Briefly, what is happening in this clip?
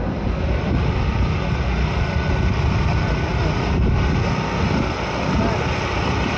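Fighter jet engine noise, a steady rush of jet exhaust with wind buffeting the microphone.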